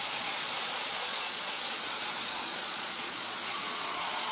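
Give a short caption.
Battery-powered Tomy Plarail D51 200 toy steam locomotive running on its track, its small motor and plastic gears whirring steadily.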